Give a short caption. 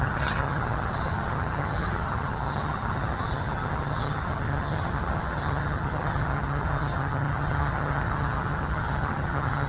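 Water rushing and lapping along the hull of a Santa Barbara-class RC model sailboat under sail, heard from a camera on its deck.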